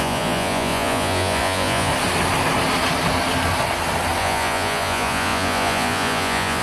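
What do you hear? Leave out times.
Model train locomotives running on the layout's track.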